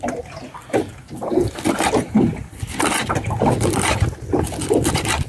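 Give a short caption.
Knives chopping fish into bait pieces on wooden cutting boards: a run of irregular knocks and taps.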